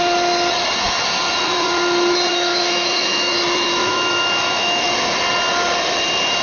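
Plywood CNC router cutting the outline of a half-inch Baltic birch plywood panel: its spindle runs with a steady whine over the rushing of the dust-collection hose. The whine drops out briefly about a second in, then returns.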